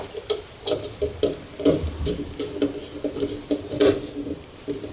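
Irregular clicks and taps of a wire and small parts being handled and fitted inside a metal electrical control cabinet, with two louder knocks about two and four seconds in.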